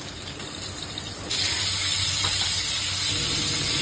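Sliced onions frying in oil in an aluminium pot, a steady sizzle. It jumps louder about one and a half seconds in and stays even after that.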